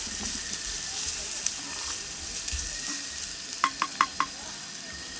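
Diced onion and garlic sizzling in oil in a cast iron skillet while a spatula stirs and scrapes them around the pan, with four quick clinks about three and a half seconds in.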